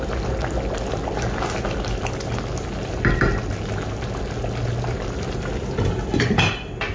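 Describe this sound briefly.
Thick coconut-milk curry gravy bubbling at a boil in a stainless steel wok while a wooden spatula stirs it and scrapes the pan.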